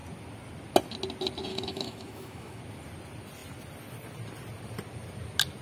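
A metal kadai is set down on rock with a sharp clank about half a second in, followed by about a second of rattling and ringing. Near the end comes a single sharp click as a lid is taken off a small container and put down on the stone.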